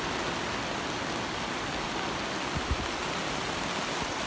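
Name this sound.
rain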